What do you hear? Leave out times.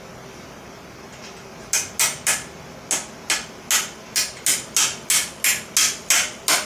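A seat post and seat being tapped down into a bicycle frame with a hammer.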